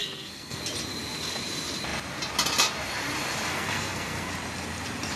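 A steel lid clanks on a large cooking pan with a brief metallic ring. Two more sharp metal clanks on the pan follow a little before the middle, over a steady background hiss.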